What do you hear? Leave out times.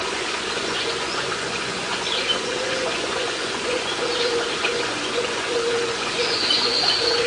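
Small songbird calls.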